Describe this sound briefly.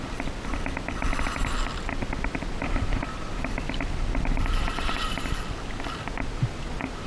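Fishing reel being cranked in against a fish, with many quick irregular clicks over water slapping the kayak hull.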